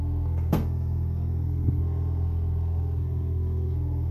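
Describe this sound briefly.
Nissan Primera P11's 1.6 16-valve four-cylinder petrol engine, heard at the exhaust tailpipe: it starts up, the revs flare briefly, and it settles into a steady idle. Two sharp clicks sound later on.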